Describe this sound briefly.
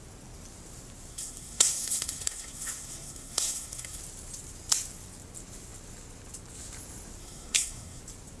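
Pruning shears snipping Japanese maple twigs: about six sharp blade clicks spread out over the stretch, with brief rustles of leaves and twigs after several of the cuts.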